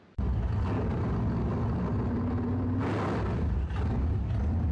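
Loud, steady race-car engine noise that starts abruptly about half a second in, running hard at high revs.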